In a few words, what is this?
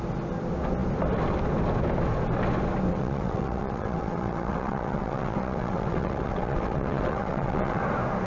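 bus engine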